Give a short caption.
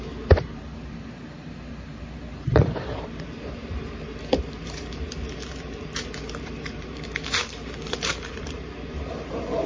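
Foil Pokémon booster packs and trading cards being handled: scattered crinkles, rustles and a few sharp clicks, over a steady background hum.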